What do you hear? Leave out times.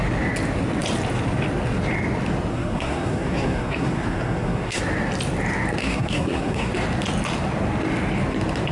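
Fingers mixing and mashing rice with curry on a stainless steel plate: soft wet squishing, with a few sharp clicks as the fingertips touch the metal plate.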